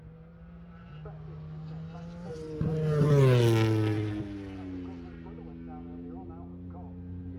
Silverstone Circuit, Towcester, UK - british motorcycle grand prix 2021 ... moto grand prix ...
moto grand prix free practice two ... maggotts ... olympus 14 integral mics ...